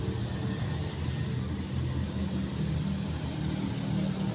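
Steady low rumble of motor-vehicle engine noise with a held low hum.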